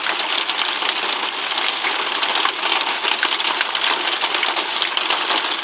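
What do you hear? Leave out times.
Steady rain falling: an even hiss thick with countless sharp ticks of drops striking close surfaces.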